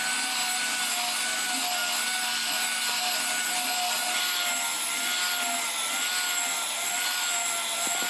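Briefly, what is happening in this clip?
Electric power tools working wood. For the first two-thirds a motor whine wavers up and down in pitch as the load changes; after an abrupt cut comes a steadier, higher whine.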